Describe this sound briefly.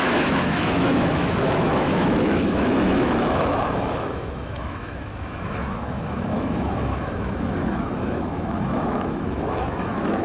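Jet aircraft flying a display pass, its engine giving a loud rushing roar whose tone slowly shifts.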